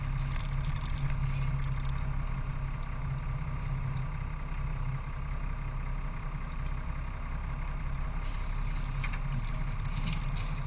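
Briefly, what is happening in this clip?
A vehicle's engine running steadily while driving on a dirt track, with rumble from the road.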